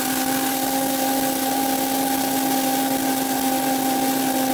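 Vitamix blender running at full speed with dry rice in the jar, grinding it down into small grains. The steady motor whine sits under a loud rushing hiss of rice being churned.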